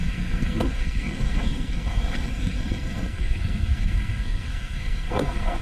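52-degree wedge striking a golf ball and taking turf on a fairway shot: one sharp click about a second in. Another sharp click comes near the end, over faint steady outdoor background noise.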